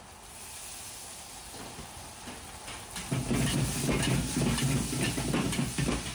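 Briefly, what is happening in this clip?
Fried rice stir-frying in a black iron wok: a steady sizzle, with a metal ladle scraping and clattering against the wok in three spells of fast stirring and tossing, each with a low rumble.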